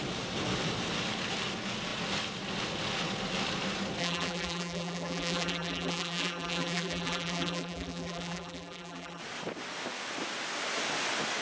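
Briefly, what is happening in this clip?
Hurricane wind driving heavy rain against a car's windshield and body, heard inside the car as a dense, steady rush over a low rumble.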